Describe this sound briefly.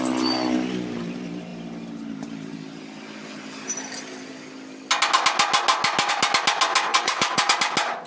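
Scattered sharp metal clinks.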